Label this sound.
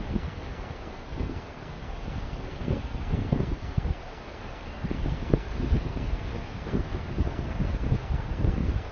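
wind noise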